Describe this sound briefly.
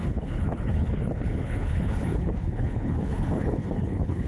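A tugboat's engines running under way, with wind buffeting the microphone and water rushing along the hull.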